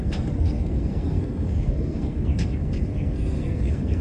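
Steady low rumble of wind buffeting the camera's microphone, with a quick run of short, high, falling chirps a little past the middle.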